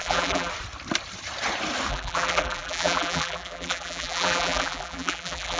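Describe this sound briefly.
Muddy water sloshing and splashing again and again as buckets scoop it up and throw it out of a shallow rice-field ditch.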